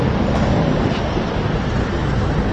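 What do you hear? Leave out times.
Road traffic noise.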